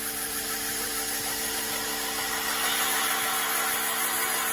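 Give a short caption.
Peddinghaus Avenger MDL1000B CNC beam drill line drilling into a steel beam: a steady machine hum.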